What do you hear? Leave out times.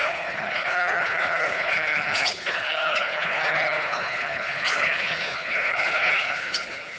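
Flock of sheep bleating over one another, many calls at once without a break.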